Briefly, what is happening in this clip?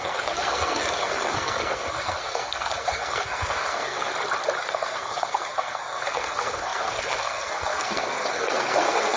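River water flowing and rippling at the bank, a steady rushing hiss.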